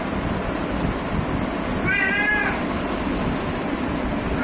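A cat meowing: one drawn-out meow about two seconds in and a short one at the very end.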